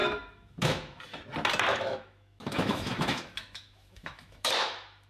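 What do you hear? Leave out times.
Kitchen handling noise.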